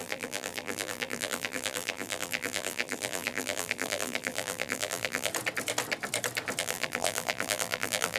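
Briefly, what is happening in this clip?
Twin-cylinder Meccano Stirling engine running steadily: its displacers land at each end of their travel, making a rapid, even clatter of light clicks, like a typewriter.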